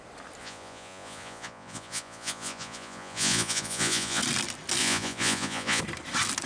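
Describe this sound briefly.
A metal spatula scraping and prying the crisp rice crust off the bottom of a large metal cooking pot.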